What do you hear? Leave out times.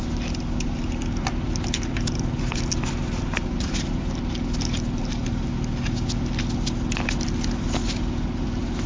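Steady low engine drone, with a few sharp metallic clicks and clinks from locking pliers worked on a truck's air-brake pressure protection valve fitting.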